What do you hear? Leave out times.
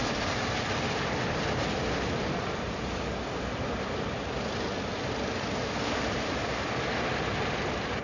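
Surf breaking and washing at a river mouth in heavy swell, with wind buffeting the microphone and the steady running of fishing-boat engines underneath.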